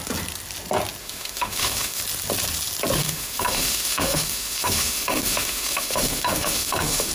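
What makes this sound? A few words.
stir-frying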